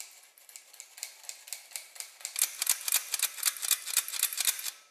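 Flour being sifted through a sieve into a bowl: quick, even, rattling taps, about four or five a second. The taps grow louder about halfway through and stop near the end.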